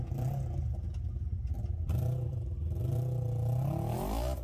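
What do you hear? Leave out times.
Side-by-side UTV engine revving up and down as it crawls over rocks.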